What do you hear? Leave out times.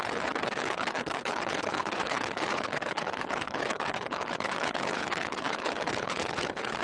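Vehicle driving at highway speed, heard from inside with the side window open: a dense rush of wind and road noise over the engine.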